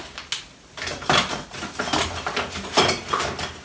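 A few faint knocks and clicks with rustling: small objects, a hair clipper and its charging cable, being picked up and handled.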